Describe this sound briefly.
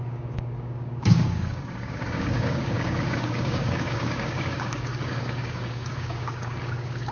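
A wall-hung urinal flushed by its manual chrome flushometer valve.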